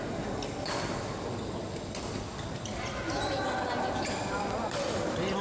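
Badminton rackets striking shuttlecocks in rallies on nearby courts: a few sharp cracks a second or more apart, under people chatting in a large hall.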